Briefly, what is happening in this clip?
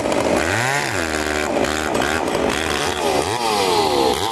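Large yellow chainsaws cutting through a big log from both sides under load, the engine pitch wavering as they bog in the wood.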